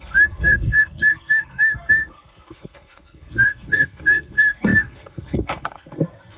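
A person whistling short, even notes at a steady pitch, about three a second, in two runs (seven, then after a pause five), calling the livestock to the feed. A few sharp knocks follow in the second half.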